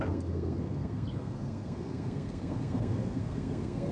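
Steady low rumble of a moving vehicle's engine and road noise, heard from on board.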